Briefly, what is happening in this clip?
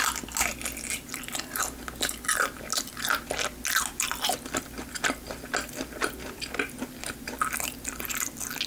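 Biting and chewing of sausages with snappy casings, a dense run of sharp snaps and wet clicks.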